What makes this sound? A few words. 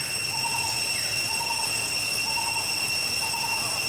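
bird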